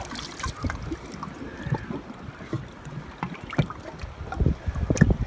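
A knife blade clicking and scraping against barnacles on a hawksbill sea turtle's flipper as they are pried off, in scattered short clicks, over a steady low rumble of wind and water at the boat's side.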